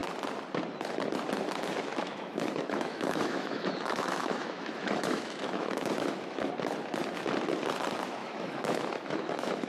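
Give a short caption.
Many fireworks and firecrackers going off at once in a dense, continuous barrage of overlapping bangs and crackling, with no pause.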